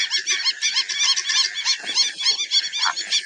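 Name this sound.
animal chorus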